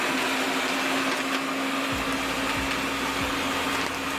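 Ninja countertop blender running steadily, puréeing a chili pepper sauce with onion, garlic and cooking water in its jar.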